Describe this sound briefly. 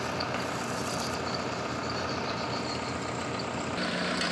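Arc welding on a bulldozer's steel frame: the crackle and hiss of the arc stop and start over a steady engine hum.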